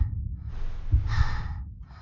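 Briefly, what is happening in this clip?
A girl's heavy, strained breathing from nervousness.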